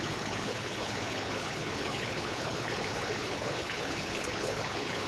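Steady rushing hiss like running water, with a few faint ticks in the second half.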